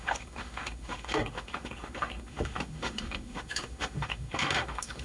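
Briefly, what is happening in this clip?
Close-miked eating sounds: chewing and wet mouth noises while eating spicy sundae-gukbap (Korean blood sausage and pork soup), with many short clicks of utensils against the bowl and pot. A steady low hum lies underneath, which the uploader puts down to wind and rain.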